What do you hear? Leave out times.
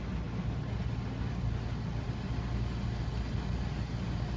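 1931 Ford truck's four-cylinder engine running steadily while driving down the road, a continuous low rumble mixed with road noise.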